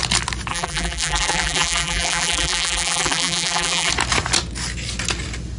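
Waxed-paper wrapper of a 1989 Topps hockey card pack crinkling as it is opened by hand and pulled off the cards. The crackling stops about four and a half seconds in.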